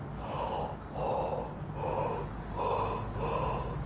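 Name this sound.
breathing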